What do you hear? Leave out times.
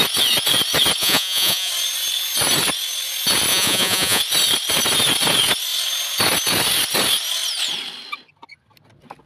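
Angle grinder with a cutting disc running at full speed while cutting a row of kerfs into a block of old wood, its high whine broken again and again as the disc bites in and out.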